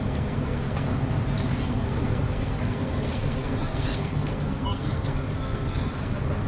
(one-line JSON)
{"title": "Lidl store, Szymanowskiego, Poznan - shopping", "date": "2018-09-01 18:00:00", "description": "(binaural rec, please use headphones) shopping at lidl store. entire visit at the store from the entrance to the cash registers (roland r-07 + luhd pm-01 bins)", "latitude": "52.46", "longitude": "16.91", "altitude": "100", "timezone": "GMT+1"}